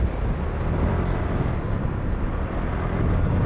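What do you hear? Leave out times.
Motorcycle riding along a road, heard from the bike.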